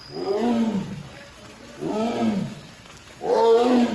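Amur tiger calling three times, about a second and a half apart, each call under a second long and rising then falling in pitch, the third the loudest: the tiger is calling for its keeper because the door won't open by itself.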